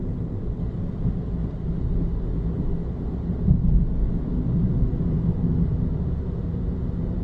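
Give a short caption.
Car engine and road noise heard from inside the cabin while driving, a steady low hum.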